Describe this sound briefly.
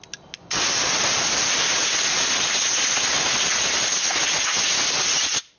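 Compressed-air blow gun hissing in three long bursts over a stainless steel revolver, blowing stray glass bead blasting media out of it. After the last burst come a few light sharp clicks, as the revolver's action is worked to check for grit.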